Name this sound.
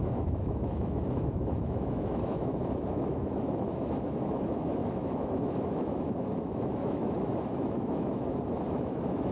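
steam vent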